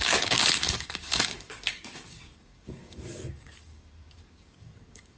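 Foil trading-card pack wrapper crinkling and tearing as it is pulled open, for about two seconds, then quieter handling of the cards with a few faint ticks and a short low hum about two and a half seconds in.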